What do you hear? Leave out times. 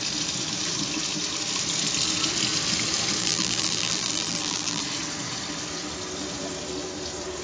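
Tap water running steadily into a kitchen sink and down the drain pipes, heard from the cabinet below.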